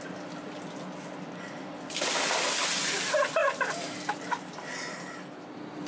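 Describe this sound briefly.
Ice water poured from buckets, gushing and splashing onto a seated person and the deck.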